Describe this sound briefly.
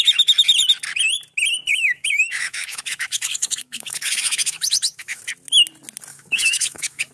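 Silver-eared mesia singing.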